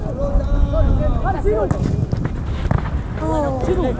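Footballers' voices shouting and calling across the pitch, picked up by a camera in the goal, with two sharp knocks about a second apart near the middle.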